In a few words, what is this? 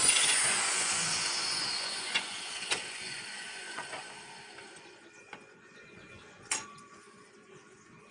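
circular saw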